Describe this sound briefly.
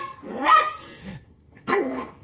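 Puppy barking repeatedly, about seven short barks in quick succession, with a longer pause before the last one.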